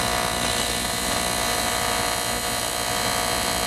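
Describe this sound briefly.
AC TIG welding arc on aluminum buzzing steadily as a bead is laid.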